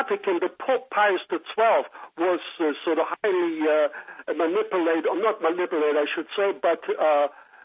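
One person talking without pause, in a thin, narrow voice as over a telephone line.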